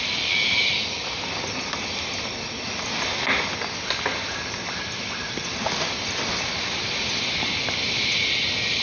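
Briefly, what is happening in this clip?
Rainforest insect chorus.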